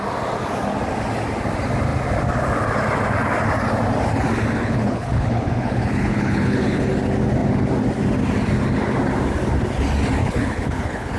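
Road traffic: cars passing on the road, tyre noise swelling about two and a half seconds in, and a steady engine hum through the middle, with wind on the microphone.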